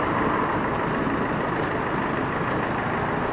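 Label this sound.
street traffic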